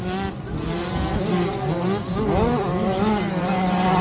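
Several mini motocross bikes revving on a dirt track, their engine notes overlapping and rising and falling in pitch as they accelerate and back off.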